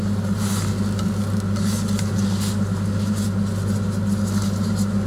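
A steady low hum runs throughout, with faint soft rustles as thin spring roll wrappers are peeled apart by gloved hands.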